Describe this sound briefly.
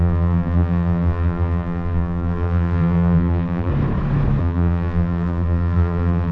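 Snowmobile engine running steadily under way, its pitch wavering slightly with the throttle, over a constant rush of noise.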